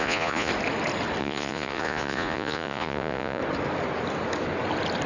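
Steady rush of flowing river water, with a few faint clicks and ticks over it.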